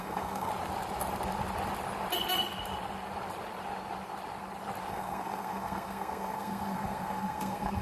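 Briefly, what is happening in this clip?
Golf cart driving along, with a steady hum and whine over rolling noise.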